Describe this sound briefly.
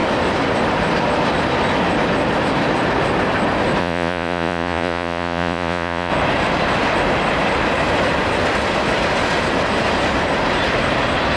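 Freight cars of a mixed freight train rolling steadily past on steel rails: a continuous, even rumble of wheels on track.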